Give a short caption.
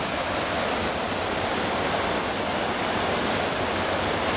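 Fast water of a rocky Highland river, the River Orchy, rushing steadily over white-water rapids and small falls.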